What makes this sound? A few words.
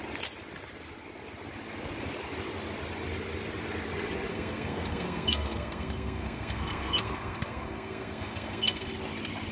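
car wash pump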